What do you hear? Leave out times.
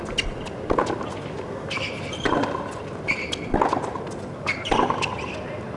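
Tennis rally on a hard court.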